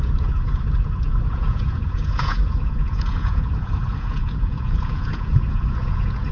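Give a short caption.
Outrigger fishing boat's engine running steadily, a low rumble on the open sea.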